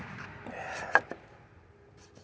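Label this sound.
hand tool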